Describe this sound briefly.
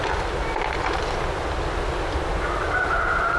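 A few sharp clicks of walnut pieces and a needle against an aluminium tray as walnuts are picked and threaded onto a string.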